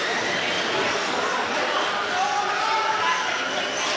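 Background voices and chatter echoing in a large indoor hall over a steady din, with a voice briefly audible a little past the middle.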